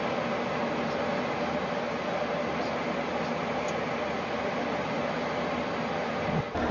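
Steady airliner cabin noise at cruise: an even rush of air and engine drone with a faint hum. Near the end it changes abruptly to a heavier, deeper rush.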